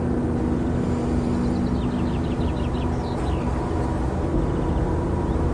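Steady low outdoor rumble with a faint run of quick, high bird chirps about two seconds in.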